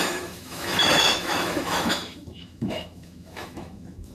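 Rustling with light metallic clinking, in two bursts over the first two seconds or so, then a few faint ticks.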